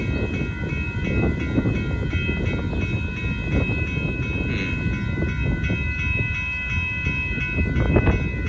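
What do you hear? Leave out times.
Railroad grade-crossing warning bell ringing steadily while the crossing is still active, over a low rumble.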